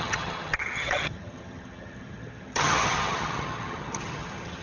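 Badminton rally: a few sharp racket strikes on the shuttlecock and quick squeaks of court shoes about a second in, and another pair of sharp hits near the end.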